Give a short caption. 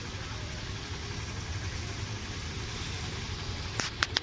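Outdoor ambience at a railway station forecourt: a steady low hum.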